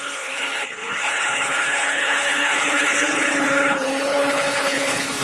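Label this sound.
snowmobile engine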